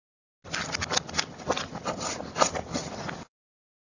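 Clear plastic tubing being handled on a cutting mat: about three seconds of light, irregular clicks and scrapes that start and stop abruptly.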